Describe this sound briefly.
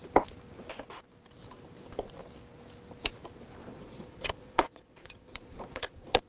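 Utility knife cutting and trimming the plastic dash housing of a Can-Am Spyder RT: irregular clicks, scrapes and a few sharp snaps as the blade works the plastic, over a faint steady hum.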